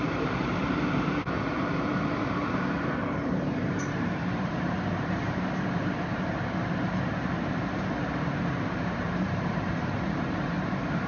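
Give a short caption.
Alstom R160A New York City subway car running at a steady speed, heard from inside the car: a continuous rumble of wheels on rail with a steady low hum.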